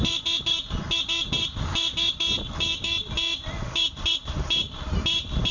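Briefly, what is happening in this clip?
Motorcycle riding along a road, its engine and wind rumbling on the microphone.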